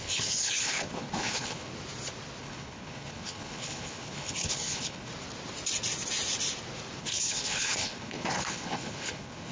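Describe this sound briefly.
Sheets of paper being handled and slid over one another, rustling in about six short bursts as one sheet is swapped for the next.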